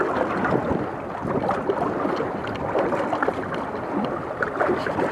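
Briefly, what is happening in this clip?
Choppy lake water lapping and splashing right at the microphone, a continuous wash broken by many small irregular slaps.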